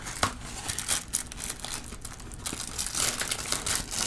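Cardboard food box being opened by hand: irregular crinkling and small tearing sounds with scattered light clicks as the flap is worked open.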